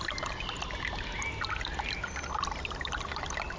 Poznan, Rusalka lake - Bogdanka brook
gentle rustle of Bogdanka brook flowing over stones, pebbles, sticks and leaves.